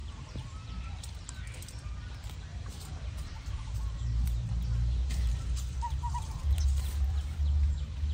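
Low rumble on the microphone that grows louder about three and a half seconds in, with light scattered rustles and clicks of leaves and twigs as a baby monkey climbs a sapling. Three short faint chirps sound about five and a half seconds in.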